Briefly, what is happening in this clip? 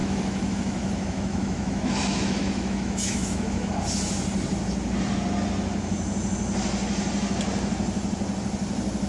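Heavy truck's diesel engine idling steadily.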